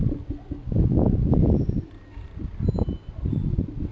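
Marker pen writing on a whiteboard: a run of irregular scratchy strokes, loudest between about one and two seconds in, with a few more near the end.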